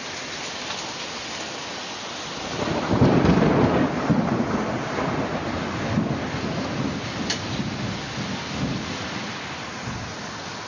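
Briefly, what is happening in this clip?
Heavy rain pouring down steadily, with two rolls of thunder.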